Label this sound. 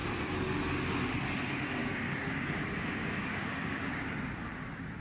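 traffic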